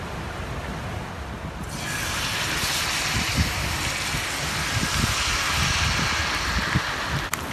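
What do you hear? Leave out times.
Battered kisu (Japanese whiting) fillets frying in hot oil for tempura.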